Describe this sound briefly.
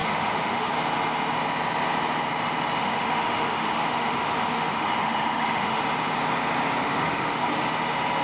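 International DT466 7.6-litre inline-six turbo diesel of a digger derrick truck idling steadily, with a steady whine over the engine note.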